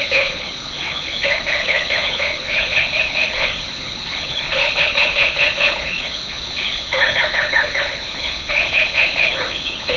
綠屋民宿, 桃米里 Nantou County - Frogs
Frogs sound, at the Hostel